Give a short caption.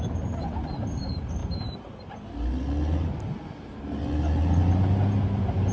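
Caterpillar D6R crawler bulldozer's diesel engine working hard as it pushes earth, its note swelling and easing in long surges with the load.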